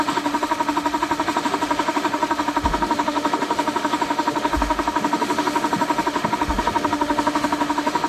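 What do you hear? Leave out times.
Added soundtrack over the footage.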